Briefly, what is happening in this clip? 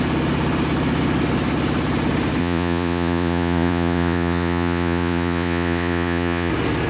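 Engine-driven rice milling machine running steadily with a continuous drone.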